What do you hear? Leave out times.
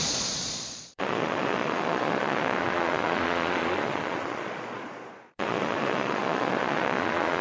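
Ocean surf washing onto a beach, with wind rushing over the microphone, in several clips joined by fade-outs and cuts.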